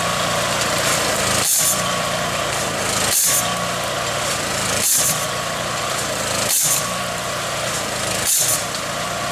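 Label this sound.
pile hammer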